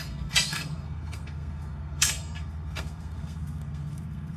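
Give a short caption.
A few separate metal clinks as a bolt is fitted into a steel gate hinge.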